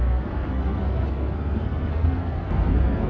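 Outdoor city ambience: a steady low rumble of street traffic.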